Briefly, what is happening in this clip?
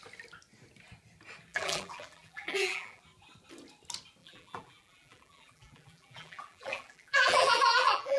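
Bathwater splashing and sloshing in a bathtub as a baby plays with her hands in it, in short irregular splashes.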